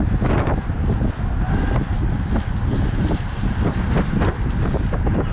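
Wind buffeting the microphone of a camera on a fast-moving bicycle: a loud, steady low rumble broken by irregular gusty surges.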